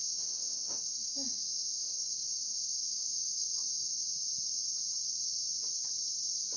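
Cicada chorus: a loud, steady, high-pitched shrill buzz that cuts off suddenly near the end.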